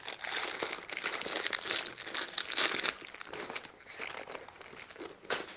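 Crinkly rustling of a Magpul DAKA tool pouch as hands rummage through it and move the tools inside, with many small clicks and a brief louder rustle near the end.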